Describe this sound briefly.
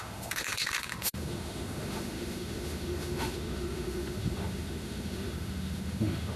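Aerosol spray can hissing as it coats a machete blade.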